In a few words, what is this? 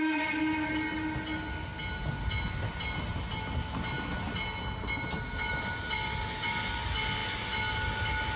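steam whistle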